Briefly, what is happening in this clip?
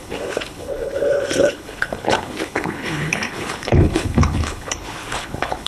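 Chewing and crunching of shortbread sandwich cookies with chocolate filling, in small scattered crunches and clicks.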